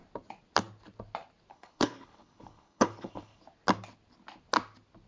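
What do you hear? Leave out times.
Silicone pop-it fidget toy being pressed bubble by bubble.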